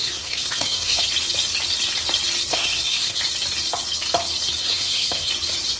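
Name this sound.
frying food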